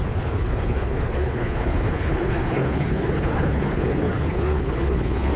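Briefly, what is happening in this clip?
Racing kart engine heard onboard, held at high revs with a couple of quick dips and climbs back as the throttle is lifted and reopened.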